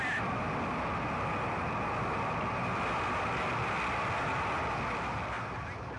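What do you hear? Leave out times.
Jupiter-C (Juno I) rocket lifting off at night.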